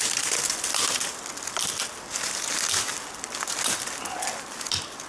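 Tops Knives Bushcrafter Kukri 7.0 blade chopping through bare dead branches: about eight sharp, separate chops, a little under one a second.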